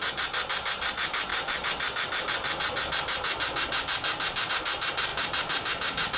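Vox GhostTube ghost-box app playing through a phone's speaker: a steady, rapidly pulsing hiss, about seven pulses a second, as the app sweeps.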